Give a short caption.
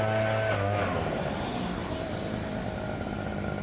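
Diesel locomotive engine revving up.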